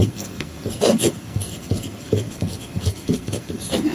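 Ballpoint pen writing on paper: faint, short scratching strokes as characters are written, a little louder about a fifth of a second and a second in.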